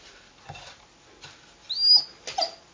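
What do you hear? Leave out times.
Metal fork clinking and scraping on porcelain plates as zucchini slices are dipped in beaten egg and pressed into breadcrumbs.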